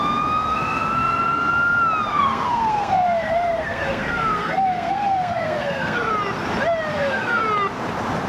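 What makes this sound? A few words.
siren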